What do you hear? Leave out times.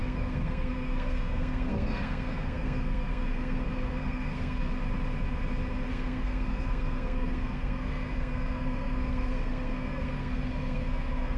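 Siemens Combino tram heard from inside the driver's cab: a steady electrical hum made of several fixed tones over an even low rumble, with a couple of faint clicks.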